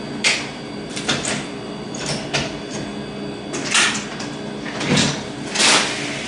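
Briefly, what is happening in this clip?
Front door's lock and handle being worked: a string of sharp clicks and clunks.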